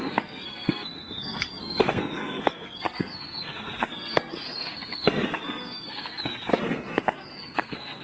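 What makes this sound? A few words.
fireworks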